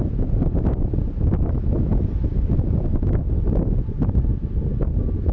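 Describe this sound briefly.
Wind buffeting the microphone of a camera on a moving bicycle.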